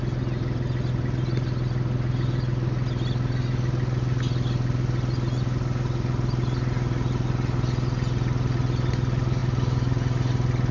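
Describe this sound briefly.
Ride-on cricket pitch roller's engine running steadily as the roller drives down the pitch, growing gradually louder as it comes closer.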